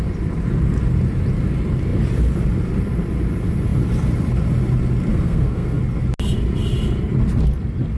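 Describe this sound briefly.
Steady low road and engine rumble heard from inside a moving car's cabin.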